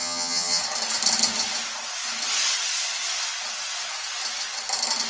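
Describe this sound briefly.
Prepared viola and prepared timpani played with extended techniques.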